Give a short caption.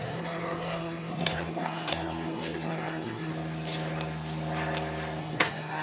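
A steady, even-pitched mechanical hum like a running engine.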